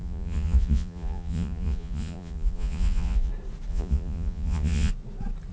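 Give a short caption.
Charcoal pencil scratching on toned paper in short, irregular hatching and shading strokes.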